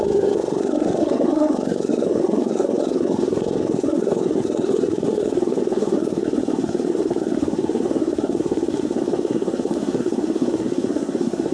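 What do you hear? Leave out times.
Electric rotary motor siren running down after its fire-alarm signal, its low tone fading steadily as the rotor slows.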